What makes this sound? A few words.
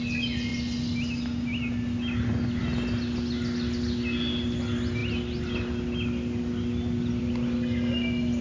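songbird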